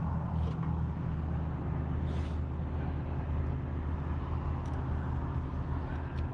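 Medium-duty wrecker's engine idling steadily, with a short hiss about two seconds in and a few light clicks.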